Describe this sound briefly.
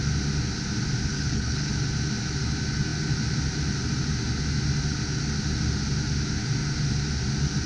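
Steady whirring drone of computer cooling fans on GPU cryptocurrency-mining rigs, with a low hum under it and no changes.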